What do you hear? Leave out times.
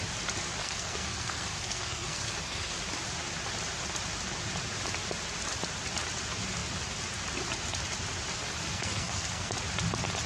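Steady outdoor hiss like light rain, dotted with faint scattered ticks.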